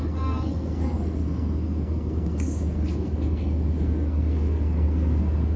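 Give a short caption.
Steady low drone of an airliner cabin.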